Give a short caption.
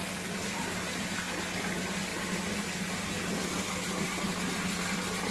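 Steady rush of water running into a fish pond, with a steady low hum under it.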